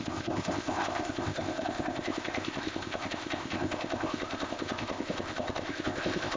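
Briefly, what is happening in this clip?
Belt-driven circular sawmill: its engine runs steadily with a rapid chugging beat while the large circular saw blade rips mahogany into boards. The cutting noise swells several times as the wood is fed through the blade.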